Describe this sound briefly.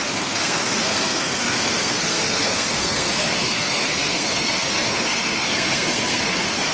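Tall waterfall plunging down a rock face, heard close to its foot as a steady rushing noise.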